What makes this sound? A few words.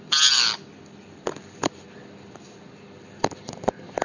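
parakeet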